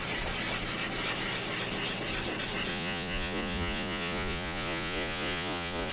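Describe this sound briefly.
Hand-held 320-grit abrasive paper, wetted with conditioner, rubbing rapidly back and forth on an aluminum beam.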